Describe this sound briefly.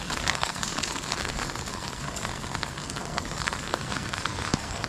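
Rain falling on wet paving.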